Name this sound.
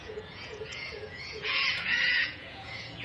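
parakeet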